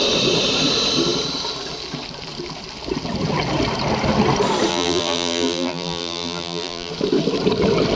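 Scuba diver breathing through a regulator, heard underwater: a hiss with each inhale, three times about five seconds apart, and a rush of exhaled bubbles between them.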